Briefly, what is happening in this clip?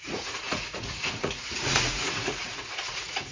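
Small plastic parts bags and cardboard packaging rustling and crinkling as they are handled, with scattered short taps.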